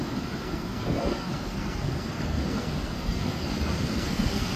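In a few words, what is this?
motorboat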